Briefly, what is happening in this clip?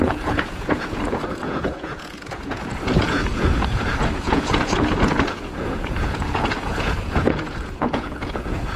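Trek Rail electric mountain bike riding fast down a dirt forest trail: tyres rolling and scrubbing over loam and roots, with frequent rattles and knocks from the bike as it bounces over rough ground.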